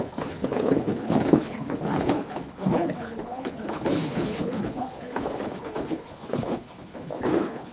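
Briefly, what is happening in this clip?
Indistinct voices of people talking as they walk.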